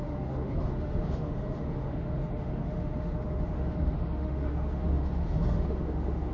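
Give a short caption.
Mercedes-Benz O405N1 city bus heard from the passenger saloon: a steady low rumble from the rear-mounted diesel engine and running gear, with a faint whining tone.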